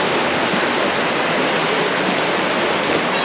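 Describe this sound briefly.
Shallow, rocky creek running over stones: a steady rush of flowing water.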